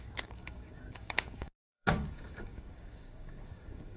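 Kitchen handling noises: a few light clicks and taps, then, after a brief cut in the sound, a sudden thump followed by quieter handling.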